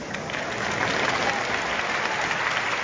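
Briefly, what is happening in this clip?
Football stadium crowd clapping and cheering.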